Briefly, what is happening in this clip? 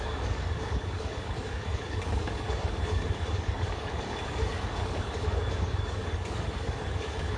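Small-gauge locomotive running along the track, a steady low rumble of the moving train with a thin constant whine high above it.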